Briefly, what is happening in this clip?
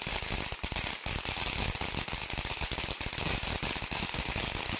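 Piromax PXF214 fountain battery firing.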